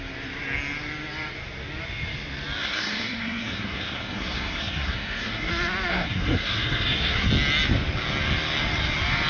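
Several vintage motocross motorcycles racing on a dirt track, their engines revving up and down through the turns. A few low thumps come in about two-thirds of the way through.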